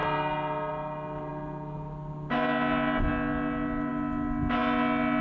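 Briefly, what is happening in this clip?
Church bell tolling. Two strikes come close together.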